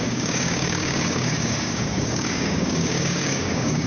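A motorcycle engine running steadily, with no revving.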